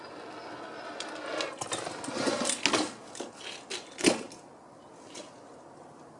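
BMX bike rolling in over concrete with a quick run of clicks and rattles, then a single loud sharp impact a little after four seconds in as it lands from a jump down the steps, followed by a few lighter knocks.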